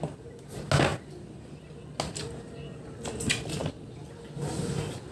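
A clear plastic food container being handled and set down on a tabletop: a sharp knock about half a second in, then a few lighter knocks and clicks.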